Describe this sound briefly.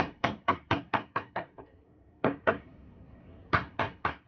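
Wooden carving mallet striking a chisel handle as the chisel cuts into wood.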